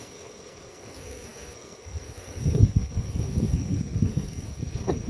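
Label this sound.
insects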